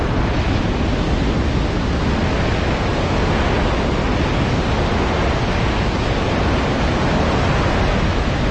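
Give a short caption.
Ocean surf breaking and washing up a flat, wet sand beach as a steady rush, with wind rumbling on the microphone.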